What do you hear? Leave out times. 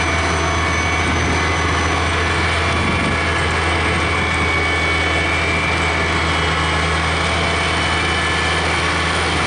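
Rotary snow blower truck running steadily, its engine droning as the cutter head and blower throw snow out of the chute.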